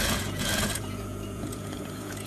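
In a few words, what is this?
sewing machine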